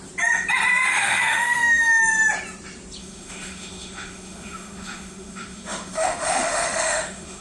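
A rooster crowing once, a pitched call of about two seconds that drops at the end, followed about five seconds in by a shorter, fainter call.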